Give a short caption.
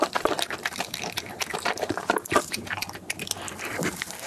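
Close-miked wet chewing and lip smacking of a mouthful of chocolate crepe cake with cream, a dense run of small sticky clicks.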